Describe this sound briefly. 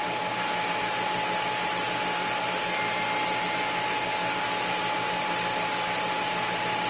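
Steady hiss of a TIG welding arc from a Miller Dynasty 350 at a set, unpulsed current, on thin-wall stainless sanitary tubing, with a steady high whine alongside it.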